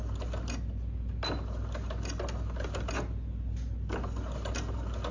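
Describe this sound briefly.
Domestic electric sewing machine stitching a hem.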